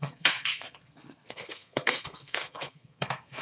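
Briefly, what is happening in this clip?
Upper Deck SP Authentic hockey card box and its foil packs being opened by hand: a run of irregular crinkles and rips.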